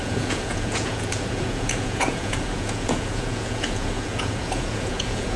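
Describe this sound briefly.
Scattered small clicks and mouth noises of close-up eating: chewing soft bread, and a metal spoon scraping and tapping in a plastic tub of vanilla ice cream.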